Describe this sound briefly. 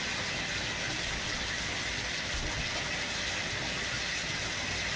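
Tap water running steadily into a bathtub, an even rushing hiss that neither starts nor stops.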